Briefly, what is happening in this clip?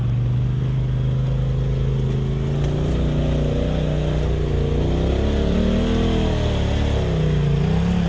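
Polaris RZR side-by-side engine revving up and down over and over.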